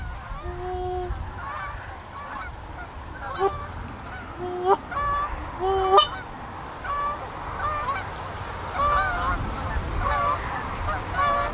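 A flock of Canada geese honking in flight, many short calls overlapping, coming thicker in the second half.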